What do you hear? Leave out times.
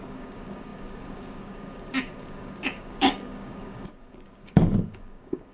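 Slushy being sucked up through a drinking straw in a long steady draw.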